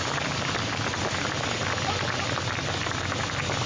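Helicopters running on the ground, engines and rotors turning with a steady, rapid chop.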